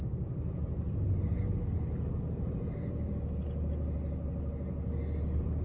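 Scania truck's engine and road rumble heard inside the cab, running steadily while climbing a mountain road, a low drone with a faint higher whine joining about halfway through.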